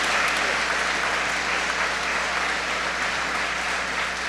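Congregation applauding, the clapping slowly dying away.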